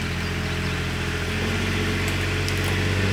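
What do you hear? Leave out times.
Diesel engines running, in clips that change abruptly.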